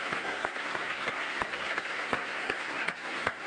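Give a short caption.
Audience applauding.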